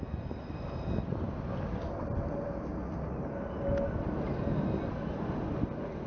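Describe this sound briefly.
Alstom Citadis low-floor tram passing close by, a steady rumble of its running gear on the rails mixed with street traffic.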